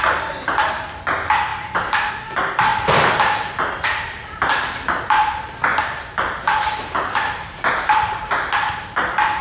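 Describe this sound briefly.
Table tennis rally.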